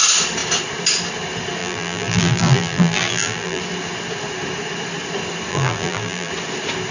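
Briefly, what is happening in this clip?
Kitchenware being handled.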